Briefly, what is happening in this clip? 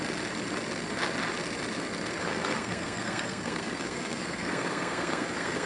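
Small handheld propane torch burning with a steady hiss.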